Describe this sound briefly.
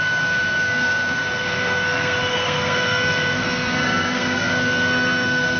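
Techno 4x8 HD CNC router milling its table flat with a 1¼-inch surfacing bit: a steady whine from the spindle over the even rush of the machine's vacuum hold-down and dust extraction.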